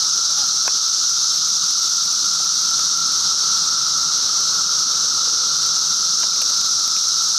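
Dense chorus of cicadas: a loud, steady, high-pitched drone with a lower steady whine underneath, holding without change.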